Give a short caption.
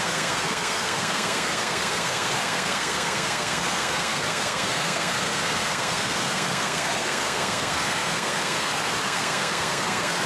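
Waterfall.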